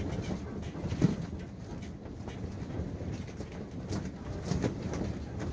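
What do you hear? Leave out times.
Strong wind buffeting a pop-up camper, heard from inside.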